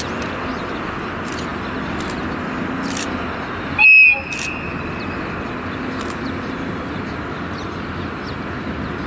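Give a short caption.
Outdoor ambience: a steady faint hiss with scattered short bird chirps.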